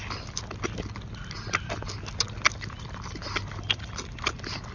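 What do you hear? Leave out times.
Baby wombats and kangaroo joeys suckling on milk bottles: faint, irregular wet clicks and smacks of sucking at the teats, over a low steady hum.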